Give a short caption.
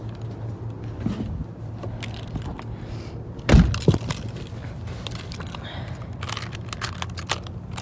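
Handling noise and rustling as a person moves about and steps out of a truck camper.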